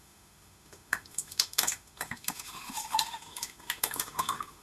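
Water pouring from a plastic bottle into a tall glass flute, starting about a second in with splashes and drips, then a steady trickle into the glass.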